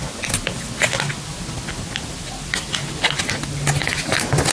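Kraft paper crinkling and crackling in short, scattered crackles as a rectangle is folded in half and the crease pressed flat, the crackles coming more often near the end.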